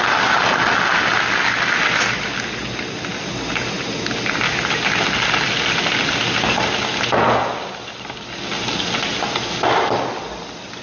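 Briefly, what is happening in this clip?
Compressed air hissing through a hose into a newly welded inflatable board as it fills.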